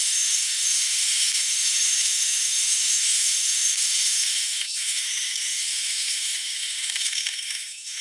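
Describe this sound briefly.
Car driving noise recorded inside the cabin and played back many times faster, so road and engine noise turn into a steady high hiss with thin whining tones.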